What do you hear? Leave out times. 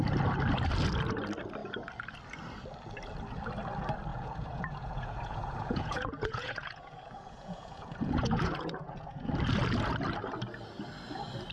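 Scuba diver's regulator breathing underwater.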